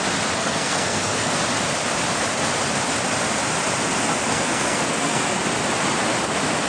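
Whitewater rapids of an artificial slalom canoe course rushing steadily, water pouring over the course's drops. A loud, even rush with no breaks.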